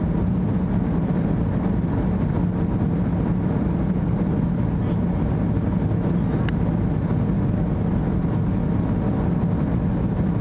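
Steady cabin noise of an Airbus A330 in flight: jet engine and airflow noise heard from inside the passenger cabin, an even rushing with a low hum.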